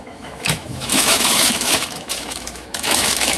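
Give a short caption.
Plastic IP camera housings clattering and knocking together as a hand rummages through a pile of them, in several short bursts of rattling and rustling.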